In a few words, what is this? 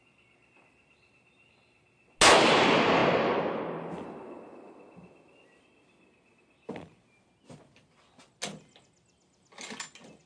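rifle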